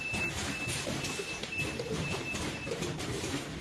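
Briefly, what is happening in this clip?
Automatic six-head bottle filling and capping machine running: the rattle of the conveyor and bottles with many sharp clicks from the machine's moving parts.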